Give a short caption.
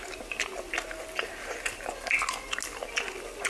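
A person chewing boiled apple snail meat, with scattered sharp clicks of the snail shells knocking together on the tray as they are handled.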